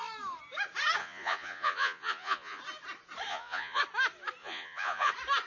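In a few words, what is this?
laughter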